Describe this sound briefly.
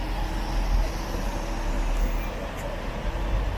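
City street traffic on a wet road.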